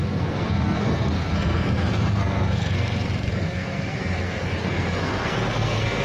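Steady engine and road noise of a vehicle moving along a town street.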